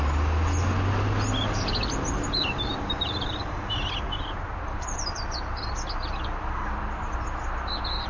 Robin singing near River Rother in Chesterfield
Sound of a Robin singing in a tree near the river Rother in Chesterfield
Derbyshire, UK